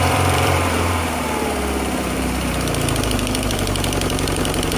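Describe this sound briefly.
Vauxhall Cavalier's 2.0-litre X20XEV Ecotec 16-valve four-cylinder engine running while its cooling system is bled after a thermostat change.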